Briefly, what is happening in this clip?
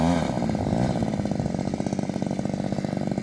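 Engine of a radio-controlled model PZL-104 Wilga running as it taxis on grass. The throttle is blipped over and over, so the pitch rises and falls many times.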